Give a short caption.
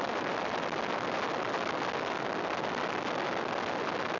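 Steady rush of wind over a microphone held out of the cab window of a moving fire engine, with the truck's road and engine noise underneath.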